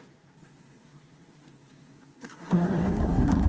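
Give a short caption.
Kayak paddle strokes: the double-bladed paddle dipping into calm water, with soft splashes and drips over a low steady background noise.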